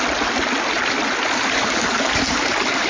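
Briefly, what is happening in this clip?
Water rushing steadily through the breach in an old beaver dam as the dammed canal drains.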